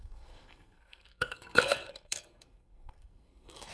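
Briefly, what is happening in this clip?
Ice cubes dug out of an ice chest by hand, a rustling, crunching clatter.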